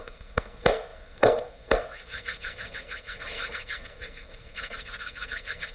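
Five sharp taps or clicks within about two seconds, then a fast, fainter run of light ticks.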